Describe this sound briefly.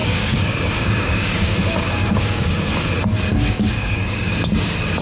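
Noodles stir-frying in an iron wok over a high gas flame: a steady sizzle and burner rush.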